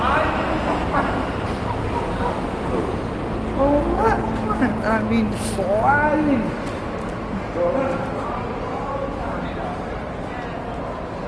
Ambient soundscape from underneath the 'Hielanman's Umbrella' on Monday 2nd May 2021 including traffic noise, footsteps/other sounds from pedestrians, and transport oriented public address notices from Glasgow Central train station. Recorded in stereo using a Tascam DR-40x.